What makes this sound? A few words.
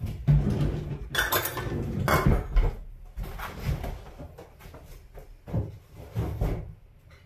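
dishes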